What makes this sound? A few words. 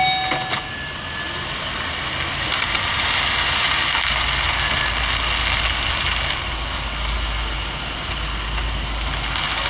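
car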